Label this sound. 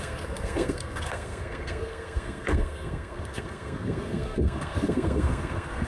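car door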